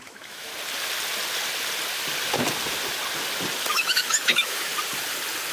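Water rushing steadily over a small river weir, starting abruptly about half a second in.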